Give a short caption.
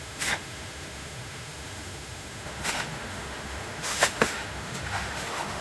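Stone and cement masonry work: a handful of short scrapes and knocks.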